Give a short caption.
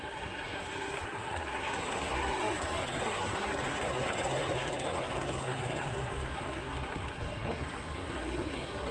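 Diesel engine of a 2016 Freightliner Cascadia semi-truck idling steadily.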